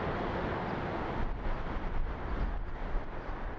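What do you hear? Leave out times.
Boeing 747-8i jet engines passing on landing approach: a steady whine over broad engine noise, the whine sinking slowly in pitch.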